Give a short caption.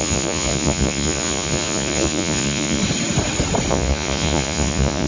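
Railway coach wheels squealing on a curve.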